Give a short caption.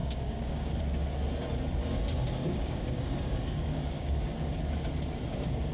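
The 1960 Willys Station Wagon's engine and drivetrain run at a slow, steady crawl, heard from inside the cab as a continuous low rumble.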